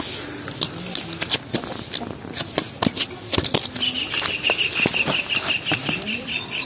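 Cast-net mesh rustling and clicking as it is handled and small fish are picked out of it, in scattered sharp ticks. From about four seconds in, a fast run of high chirping notes, about five a second, runs on until near the end.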